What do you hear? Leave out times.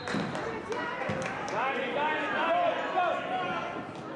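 Gym sound of a girls' basketball game in play: many voices of players and spectators overlapping throughout, with a basketball bouncing on the hardwood floor, echoing in the hall.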